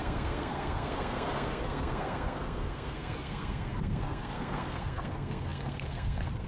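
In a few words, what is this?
ocean waves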